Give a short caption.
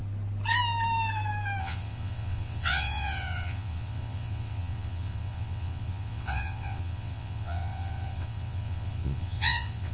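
Black-and-white domestic cat meowing, about six separate calls of different lengths.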